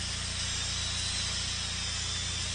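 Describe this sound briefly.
Stick welding on steel: the arc crackles and sizzles as a vertical weld bead is run.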